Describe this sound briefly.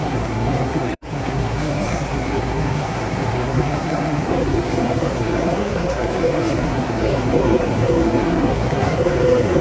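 Kintetsu Shigi Line electric train running, heard from inside the car.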